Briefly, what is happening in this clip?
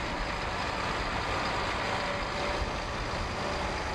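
Valtra tractor's diesel engine running steadily under load, pulling a five-furrow reversible plough.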